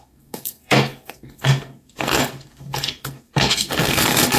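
A deck of tarot cards being handled and shuffled by hand: a few separate slaps and swishes of the cards, then a longer, denser run of shuffling near the end.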